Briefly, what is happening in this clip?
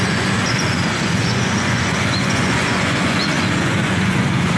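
Steady outdoor street ambience: a continuous low rumble of road traffic, with faint short bird chirps now and then.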